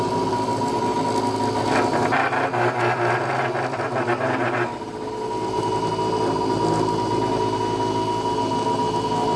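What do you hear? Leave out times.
Small 4-axis CNC router running a finishing pass with a 2 mm ball-nose tool on a soft white block turned by the rotary axis. The spindle and axis motors make a steady hum with several steady whining tones.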